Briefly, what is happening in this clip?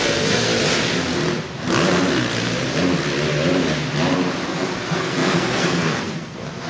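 Dirt bike engines revving hard on a supercross track, their pitch repeatedly rising and falling as riders open and close the throttle through jumps and ruts.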